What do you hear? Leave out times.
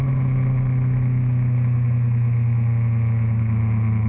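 Motorcycle engine heard from on the bike.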